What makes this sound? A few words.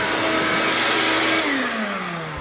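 leaf blower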